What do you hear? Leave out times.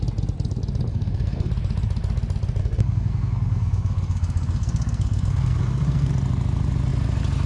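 Harley-Davidson Shovelhead FLH's air-cooled V-twin engine running loud and steady, its pitch rising and falling a few times as the throttle changes.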